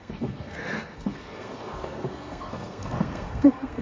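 Steady rushing noise of wind buffeting the microphone outdoors, with brief faint voice sounds about three seconds in.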